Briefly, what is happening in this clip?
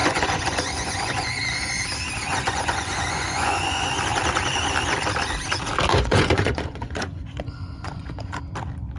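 Axial SCX24 micro RC crawler's small electric motor and gears whining in spurts as it crawls up rock on its stock tires.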